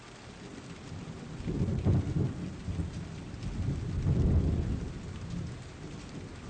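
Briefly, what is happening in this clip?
Rain-and-thunder ambience track.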